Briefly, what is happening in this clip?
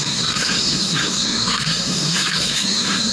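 Steady chorus of forest insects chirring in a continuous high trill.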